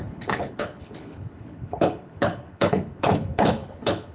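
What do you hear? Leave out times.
Hammer driving nails into timber roof rafters. A few light scattered taps come first.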